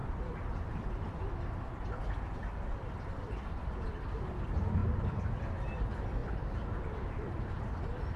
Teatralna, Gorzów Wielkopolski, Polska - Little stream near the Warta river
Little stream near the Warta river.
województwo lubuskie, Polska, 23 April